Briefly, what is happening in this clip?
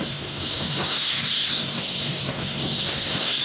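Caledonian Railway No. 419, a 0-4-4 tank steam locomotive, hissing loudly from its open cylinder drain cocks.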